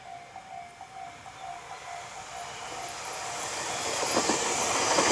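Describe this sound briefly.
Tobu 60000 series electric train passing at speed.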